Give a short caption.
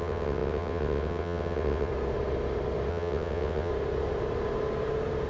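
Jeep Renegade driving.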